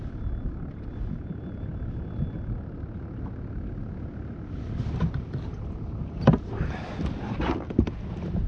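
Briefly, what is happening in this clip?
Handling a live-bait bucket in a kayak: the plastic flip lid knocking and a hand rummaging in the bucket's water for a baitfish.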